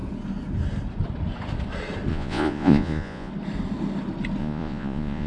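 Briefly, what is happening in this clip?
Boat's outboard motor idling with a steady low hum.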